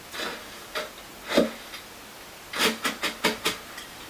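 A metal fork scraping and tapping in a bowl of crushed pretzel crumbs while chicken pieces are coated. There are three separate scrapes, then a quick run of about five clicks near the end.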